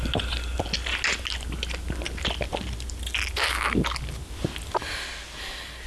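Wet biting and chewing sounds of a vampire feeding on a victim: irregular squelches and crunches, with a longer wet stretch midway, over a low steady hum.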